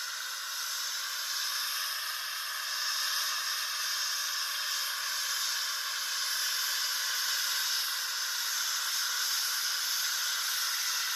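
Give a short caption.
RA Microturbines 500 model jet turbine running in its housing: a loud, steady hiss with a layered high whine.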